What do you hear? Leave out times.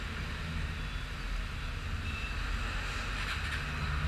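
Road vehicles passing by, several swells that rise and fade over a steady low rumble.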